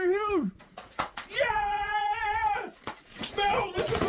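Men yelling and whooping in excitement over a freshly landed fish, including one long drawn-out yell in the middle, with a few sharp slaps just before it.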